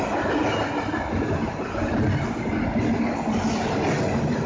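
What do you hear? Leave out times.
Canadian National freight train passing at speed.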